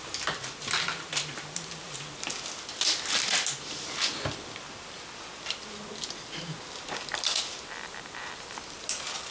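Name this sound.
clicks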